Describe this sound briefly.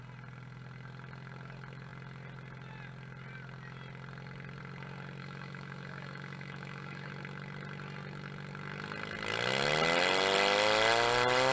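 Demolition derby car's engine idling steadily.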